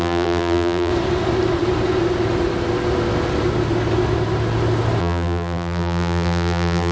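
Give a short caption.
Claas Mega 360 combine harvester running steadily as it harvests sunflowers through its Oros sunflower header.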